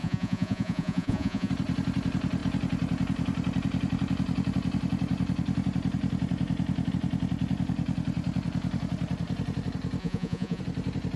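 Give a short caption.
Kawasaki Ninja 400's parallel-twin engine idling steadily through an aftermarket exhaust muffler.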